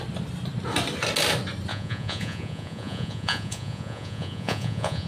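Kitchen utensils scraping and tapping against dishes: a longer scrape about a second in, then a few light separate clicks, over a low steady hum.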